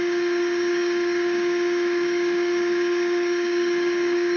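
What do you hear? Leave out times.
Blendtec Designer 625 blender's motor base running with no jar fitted, a loud, steady whine with one strong pitch that does not change.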